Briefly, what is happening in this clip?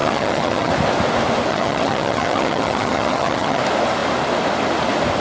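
Floodwater rushing down a shallow, sandy creek bed: a steady, even rush of running water.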